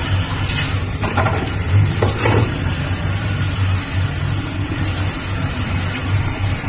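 Aloo paratha sizzling faintly on a hot tawa while a metal spatula scrapes and taps against the griddle as the paratha is flipped, with one sharp clank about two and a half seconds in.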